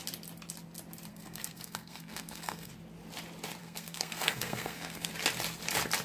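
Plastic poly mailer bag crinkling as it is handled and cut open with scissors: faint at first, then louder, irregular crinkles and snips from about four seconds in.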